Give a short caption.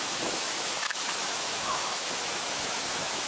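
The Grey Mare's Tail waterfall pouring into its plunge pool, heard close to its foot: a loud, steady, even rush of falling water.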